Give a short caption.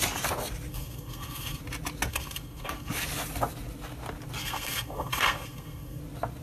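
Pages of a paper instruction manual being turned and handled, rustling softly with small flicks of paper.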